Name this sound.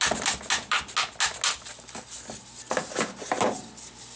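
hammer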